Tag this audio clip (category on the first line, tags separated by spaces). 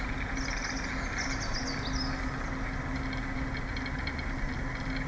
Soundscapes > Nature
natural-soundscape field-recording nature modified-soundscape sound-installation weather-data raspberry-pi soundscape phenological-recording alice-holt-forest data-to-sound Dendrophone artistic-intervention